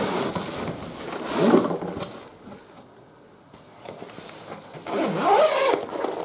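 Scraping and rustling as a travel tripod is handled and worked out of its carry bag, in two spells with a quiet moment between, and a short vocal sound near the end.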